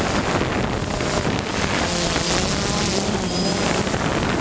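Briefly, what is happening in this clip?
Multirotor drone's electric motors and propellers buzzing, several steady tones whose pitch rises and falls as the motors change speed, with wind noise on the microphone.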